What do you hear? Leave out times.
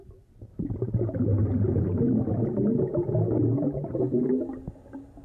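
A snorkeler breathing through a snorkel, heard muffled underwater.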